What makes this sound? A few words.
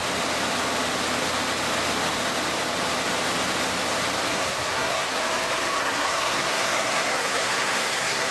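SUV engine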